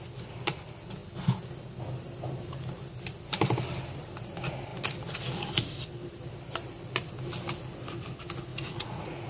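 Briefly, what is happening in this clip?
Card flaps of an Usborne lift-the-flap board book being handled: lifted, folded back and pressed down by fingers, giving scattered light clicks, taps and rubbing.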